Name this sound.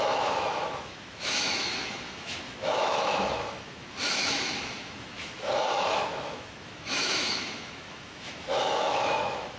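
breathing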